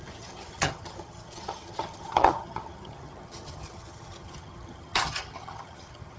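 Honda Civic's plastic oil filler cap being handled and unscrewed: three separate small clicks and rattles, the loudest about two seconds in, over a steady low hum.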